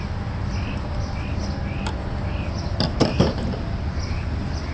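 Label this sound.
screwdriver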